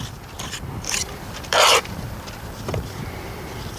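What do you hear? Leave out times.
Margin trowel scraping mortar off a hawk and packing it into fieldstone joints: a series of short, irregular scrapes and taps.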